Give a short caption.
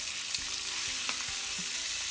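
Bacon-wrapped fillet steaks sizzling steadily as they fry in butter and oil in a stainless steel pan, with a few sharp pops and clicks as they are turned over.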